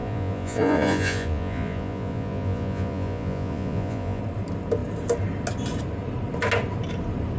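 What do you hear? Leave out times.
Stainless steel bowls, a steel spoon and a ceramic plate clinking and knocking at irregular intervals as food is served.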